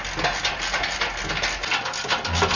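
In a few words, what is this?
wrench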